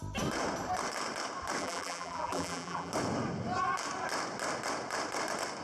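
A rapid, irregular string of blank gunshots from revolvers in a staged gunfight, with a voice heard between the shots.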